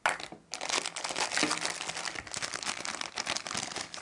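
Clear plastic bag crinkling and crackling as it is handled around a strip of adhesive bandage, starting sharply about a quarter of a second in.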